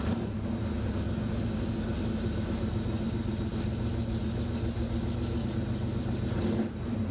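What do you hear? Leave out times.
1965 GMC 2500 pickup's engine running steadily just after a start, idling in neutral, after sitting for a few days.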